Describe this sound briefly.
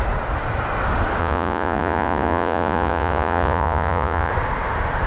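Wind rumbling on the microphone of a moving bicycle.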